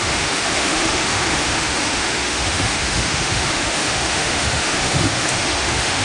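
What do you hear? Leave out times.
Heavy rain pouring steadily onto leaves and paving, a dense, even hiss.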